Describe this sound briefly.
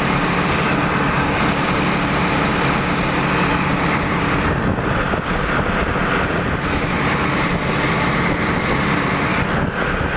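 Mahindra Arjun tractor's diesel engine running at a steady pitch as the tractor drives along, heard close up from the driver's seat beside the upright exhaust stack.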